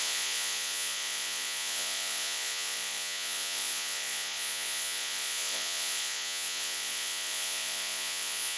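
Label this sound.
grinder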